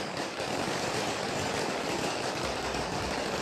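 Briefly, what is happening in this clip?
Fireworks going off at close range.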